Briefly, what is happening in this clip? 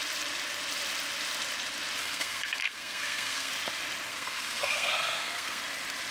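Squid pieces and chopped vegetables frying in oil in a metal pan, sizzling steadily.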